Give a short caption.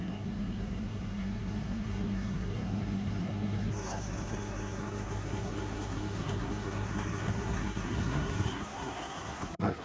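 Diesel engine of a bulk feed delivery truck running steadily at idle, a low, even drone.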